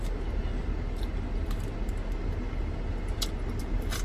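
Steady low rumble and hiss heard inside a parked minivan's cabin, with a few short clicks as someone chews fries.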